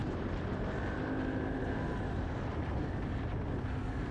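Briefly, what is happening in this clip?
ATV (quad bike) engine running steadily as the quad is ridden along the beach.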